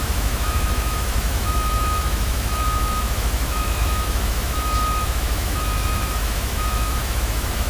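Telehandler's reversing alarm beeping at a steady pitch about once a second, each beep about half a second long, stopping a couple of seconds before the end, over a steady low rumble.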